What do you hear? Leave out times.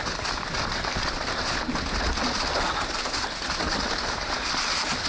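Full-suspension mountain bike riding fast down a dirt trail: wind rushing over the helmet or chest camera's microphone, tyres rolling over dirt and rocks, and the bike knocking and rattling over bumps.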